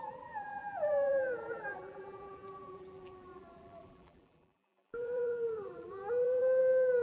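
Several wolves howling together, long overlapping held notes at different pitches, some sliding downward. The chorus fades out about four and a half seconds in, then after a short silence a new howl starts abruptly, dips briefly and holds.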